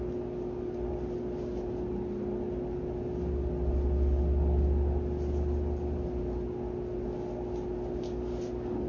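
Deco mesh rustling and crinkling in short bits as it is ruffled and twisted into ties, over a steady electrical hum. A low rumble swells for a couple of seconds in the middle.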